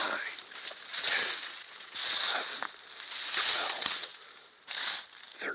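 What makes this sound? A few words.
footsteps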